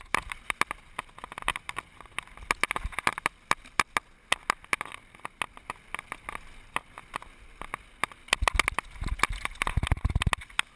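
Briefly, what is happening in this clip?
Mountain bike rattling fast down a rough dirt and rock trail, close to the bike: a dense, irregular clatter of chain, frame and tyres over bumps and stones.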